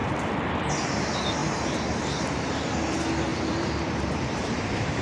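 Steady city traffic noise, an even wash of road sound with no single event standing out.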